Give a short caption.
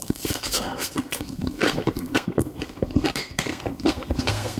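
A person chewing and crunching food close to the microphone, a dense run of small crisp crunches and clicks.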